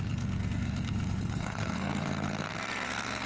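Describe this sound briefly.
Lifted 1984 Dodge pickup's 440 big-block V8 doing a burnout on 44-inch Boggers mud tires, the rear tires spinning in place.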